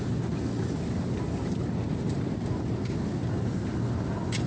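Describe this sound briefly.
Escalator running: a steady, low mechanical hum with a faint tick now and then.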